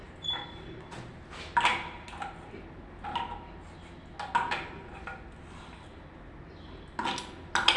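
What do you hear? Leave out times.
An adjustable wrench clinking against the chrome coupling nuts of a wall-mounted shower mixer as they are tightened onto the wall fittings.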